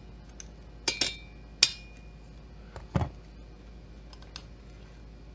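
Hand tools working on a chainsaw cylinder and crankcase: three sharp metallic clinks of needle-nose pliers against the metal parts, then a duller thump as a tool is set down on the bench, followed by a couple of faint ticks.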